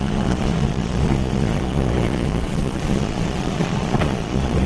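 Steady low rumble with a rushing hiss, the noise of a car and storm wind heard from inside the car's cabin, with one short tick about three and a half seconds in.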